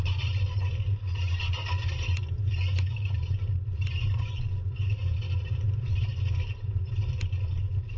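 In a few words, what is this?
bicycle riding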